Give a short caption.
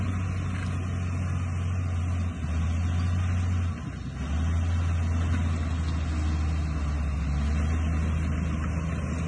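Bulldozer's diesel engine running under load with a steady low drone.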